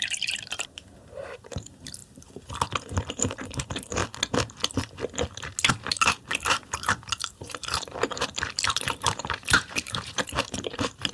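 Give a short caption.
Close-miked chewing of raw damselfish sashimi sliced thin with its bones in: wet, squishy mouth sounds with many quick crunches as the tough little bones are bitten through.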